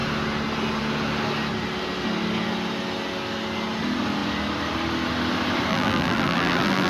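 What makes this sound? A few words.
machinery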